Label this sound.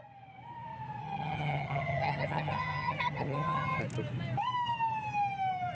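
siren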